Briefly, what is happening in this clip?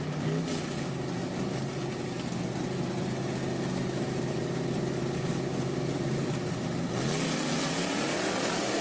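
Six- and eight-cylinder off-road race vehicle engines running and revving together.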